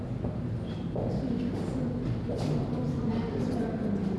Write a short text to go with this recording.
Friedrich-Krause-Ufer, Berlin - Ausländerbehörde (aliens registration office) corridor ambience. [I used an MD recorder with binaural microphones Soundman OKM II AVPOP A3]